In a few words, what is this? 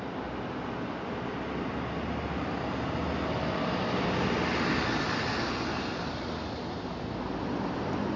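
traffic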